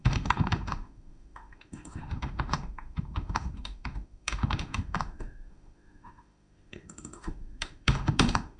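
Typing on a computer keyboard: quick runs of keystrokes broken by brief pauses.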